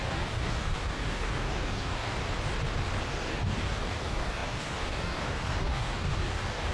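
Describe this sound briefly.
Steady rushing noise with an uneven low rumble and a few soft thumps: wind and handling noise on the microphone of a camera carried at walking pace.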